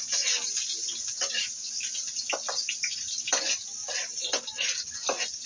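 Pork and garlic sizzling and crackling in oil in a metal pan on a gas burner, with a spatula stirring and scraping the pan.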